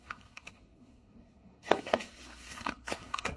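Plastic packaging crinkling and rustling as it is handled, starting about halfway through with crackly noise and sharp clicks; before that only a few light clicks from items being handled.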